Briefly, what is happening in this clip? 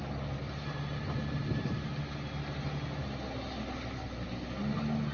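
Caterpillar 320C hydraulic excavator's diesel engine running steadily under work.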